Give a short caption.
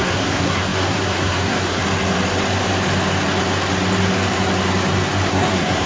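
Maxxi Bimo 102 rice combine harvester's engine running steadily.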